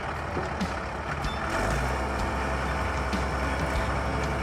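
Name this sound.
diesel engine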